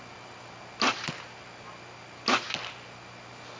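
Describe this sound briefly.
Bowtech compound bow being shot.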